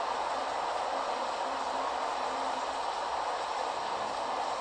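Heavy tropical downpour, rain falling steadily as an even hiss.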